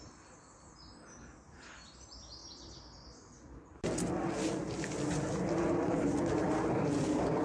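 Birds chirping faintly in the trees. About three and a half seconds in, a much louder steady rumble of an aircraft flying overhead sets in abruptly and carries on.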